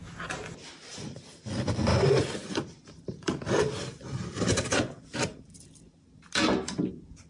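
Cardboard shipping box scraping and rubbing as it is handled, then one short, sharp rasp near the end as the packing tape is slit with a utility knife.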